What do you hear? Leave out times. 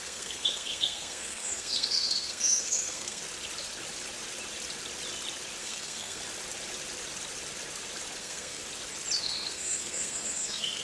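A stream running steadily.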